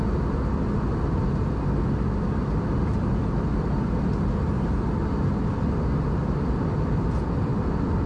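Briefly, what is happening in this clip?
Steady cabin noise of an Airbus A320 airliner at cruise: an even rush of engine and airflow noise with a faint hum underneath.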